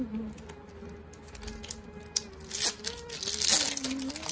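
Trading cards and their foil pack handled by hand: cards sliding and flicking, with crinkling rustles that grow louder in the second half.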